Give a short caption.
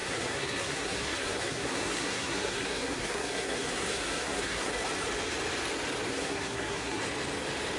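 Mixed freight train's cars rolling past close by.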